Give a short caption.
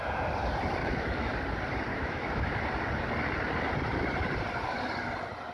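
PKP Intercity ED161 (PESA Dart) electric multiple unit passing at speed.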